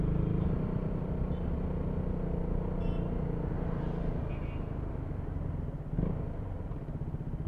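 KTM Duke 200's single-cylinder engine running steadily at low road speed, heard from the bike itself, with a steady engine note and no change in pitch.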